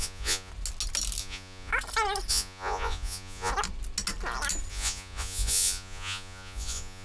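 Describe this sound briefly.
Small metal suspension hardware clinking and tapping as it is handled, in scattered light clicks.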